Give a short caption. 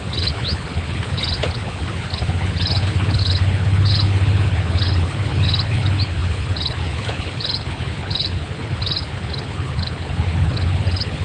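Outdoor ambience.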